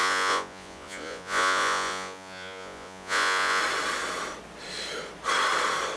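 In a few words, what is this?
noodle slurping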